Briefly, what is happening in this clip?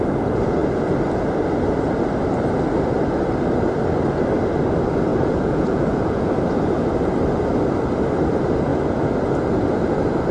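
Steady, even rushing noise of moving water, with no swells or breaks.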